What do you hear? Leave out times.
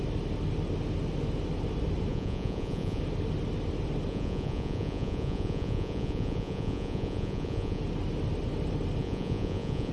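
Gillig Advantage transit bus engine idling steadily while the bus stands still, heard as an even low rumble from inside the passenger cabin.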